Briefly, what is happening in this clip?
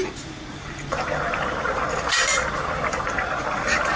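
A metal ladle clinks against the aluminium pot as it stirs coconut cream and green curry paste.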